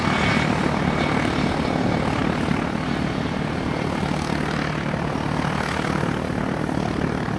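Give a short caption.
Cessna CitationJet CJ1+ business jet landing, its twin Williams FJ44 turbofans giving a steady rushing roar.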